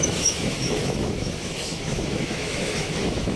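Steady low rumble of a moving road vehicle's engine and road noise, heard from on board.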